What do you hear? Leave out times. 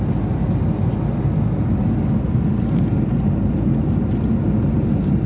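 Steady roar of a Boeing 747-400 airliner cabin, with a few sharp clicks from the seatback tray table's latch and tray being handled.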